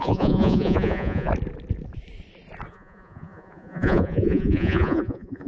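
Shallow ocean surf sloshing and rushing around a camera held at the waterline. There are two loud surges of churning water, one just after the start lasting over a second and another about four seconds in, with quieter sloshing between.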